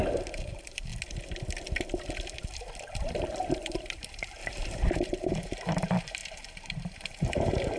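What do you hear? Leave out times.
Muffled water sounds picked up by a camera underwater.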